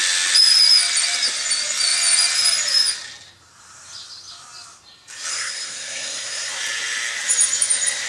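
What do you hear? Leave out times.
The electric drive motors and gearboxes of an RC-converted Bruder CAT D11 model bulldozer whine as it drives and pushes into a sand pile. The whine stops and starts again several times.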